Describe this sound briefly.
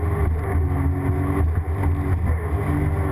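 Sea-Doo GTX jet ski engine running at a steady cruise, its pitch dipping and rising a little now and then, with a few sharp knocks as the hull meets chop.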